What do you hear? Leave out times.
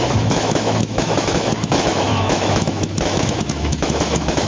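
Fireworks batteries firing in quick succession in a display finale: a dense, unbroken run of launches, pops and crackling bursts.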